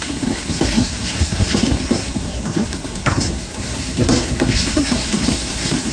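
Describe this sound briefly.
Noodles and shredded cabbage sizzling in a hot wok, with a metal ladle scraping and clanking against the pan in quick, irregular strokes.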